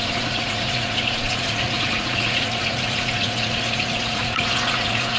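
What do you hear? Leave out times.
Aquarium filter pump running with a steady hum and water trickling.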